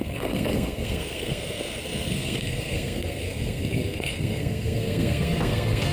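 Steady rushing noise of skis sliding over snow and wind on the microphone as a skier is towed at speed by rope behind a commuter train, with a faint rising whine in the second half.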